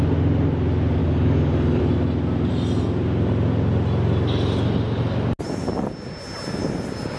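Aircraft engine droning steadily overhead. It cuts off abruptly about five and a half seconds in, giving way to a rushing noise with a thin, steady high whine.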